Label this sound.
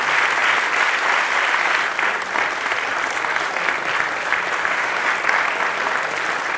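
applause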